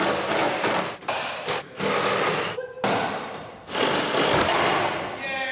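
A power tool cutting through lines in a car's engine bay, in two long runs of about three seconds and two seconds, each fading as it goes. Voices come in near the end.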